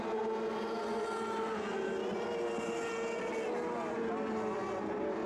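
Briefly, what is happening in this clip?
Micro mod race car engines running on a dirt oval, their pitch rising and falling gently as the cars lap the track.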